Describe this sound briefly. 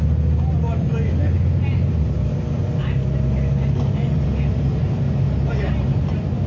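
Volvo B7TL double-decker bus heard from inside the lower deck while under way: its Volvo D7C six-cylinder diesel and drivetrain give a steady low rumble.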